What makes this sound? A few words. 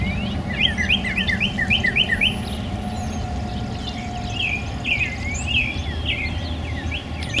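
songbird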